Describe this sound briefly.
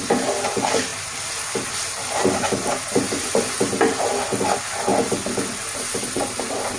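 A cooking utensil scraping and knocking against a pan in quick, irregular strokes, stirring ground spices through chicken frying in oil, over a low sizzle.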